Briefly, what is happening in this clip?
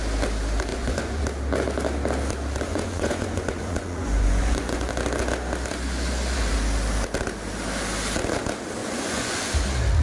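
Aerial fireworks going off continuously: dense crackling and popping from many shells bursting at once.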